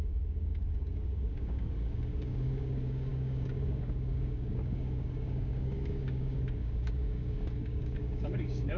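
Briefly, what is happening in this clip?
Lifted Chevy square-body 4x4's swapped 6.0 LS V8 running steadily, a low rumble.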